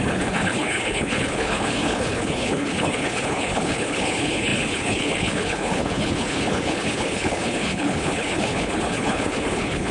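Train running steadily along the track, a continuous noise of wheels on rail with no change in level.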